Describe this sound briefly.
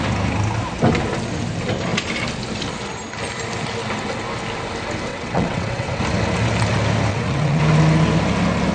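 Vintage road vehicles running.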